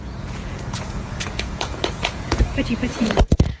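A series of sharp clicks and knocks over faint outdoor background noise, ending in two loud low thumps about three and a half seconds in.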